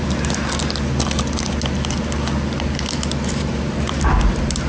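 Foil wrapper of a Pokémon Paldea Evolved booster pack crinkling and crackling in the hands as it is worked open, in many small, scattered crackles. A louder low bump comes about four seconds in.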